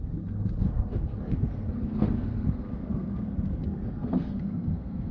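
Wind buffeting the microphone over a low rumble from the water around the boat, with a few faint clicks, one about two seconds in and another about four seconds in.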